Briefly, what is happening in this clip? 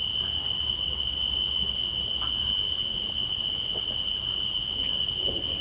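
Insects trilling steadily on one high, unbroken pitch, over a faint low hum.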